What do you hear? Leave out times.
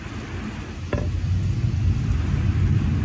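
Steady rain.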